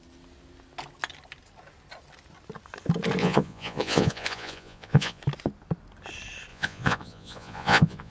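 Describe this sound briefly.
Hands rummaging through discarded household objects: scattered clicks and knocks.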